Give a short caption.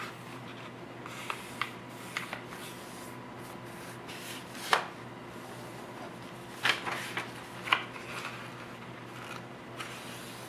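A square sheet of 80 g/m² origami paper rustling and crackling as hands fold it and press the creases flat.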